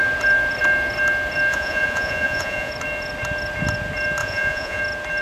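Railroad grade-crossing warning bell ringing steadily, about three strikes a second, while a freight train rolls away, faintly rumbling.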